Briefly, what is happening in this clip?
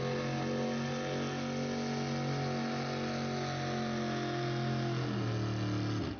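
Modified 1980s Ford F-series pickup's engine running at steady high revs under full load as it drags a weight-transfer pulling sled.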